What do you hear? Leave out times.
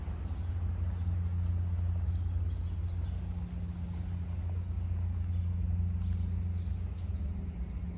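Insects trilling in one steady high-pitched drone over a constant low rumble.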